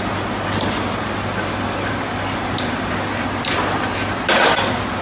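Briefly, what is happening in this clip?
A spatula knocking against a non-stick frying pan as raisins are stirred in hot oil.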